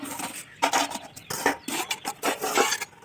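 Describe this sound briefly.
Tap water running and splashing onto stainless steel bowls as they are rinsed by hand.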